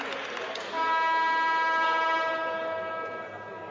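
Arena end-of-half horn: a steady, pitched blast that starts abruptly about a second in and fades away over about two and a half seconds. It signals the end of the first half of a handball match.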